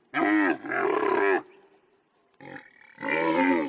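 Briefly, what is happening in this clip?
A camel calling.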